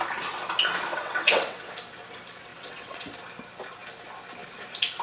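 Water running steadily from the countertop water ionizer's spout into a kitchen sink, with a few light clicks and taps scattered through.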